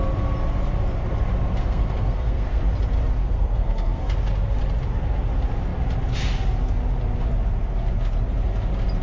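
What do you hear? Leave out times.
Loud Volvo B7TL double-decker's diesel engine and drivetrain running on the move, a deep rumble with a steady whine.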